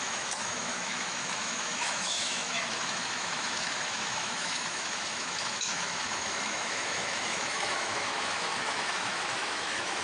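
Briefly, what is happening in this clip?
Model trains running on a layout: a steady whirring rattle of small electric locomotive motors and wheels on the track.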